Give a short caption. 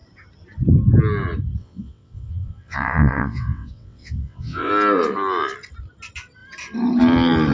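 Kankrej cattle mooing.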